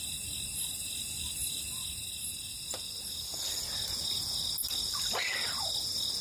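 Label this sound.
cricket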